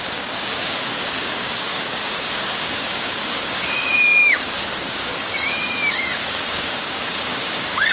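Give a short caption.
A waterfall pouring onto a shallow rock pool close by, a steady rush of falling water.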